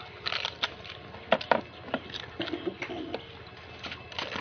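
Scattered crunches, clicks and small wet sounds of two people hurriedly cracking phuchka (pani puri) shells, dipping them in a steel bowl of water and eating them; two sharp clicks about one and a half seconds in are the loudest.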